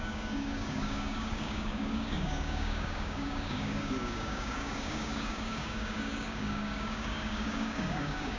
Berlin: Vermessungspunkt Maybachufer / Bürknerstraße - Klangvermessung Kreuzkölln ::: 29.05.2012 ::: 13:13
Berlin, Germany